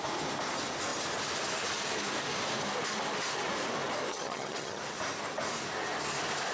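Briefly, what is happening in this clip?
A freight train rolling steadily along the track, with the rumble and irregular clacking of steel wheels over rail joints.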